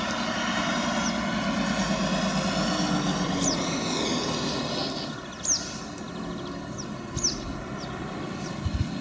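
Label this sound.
farm machinery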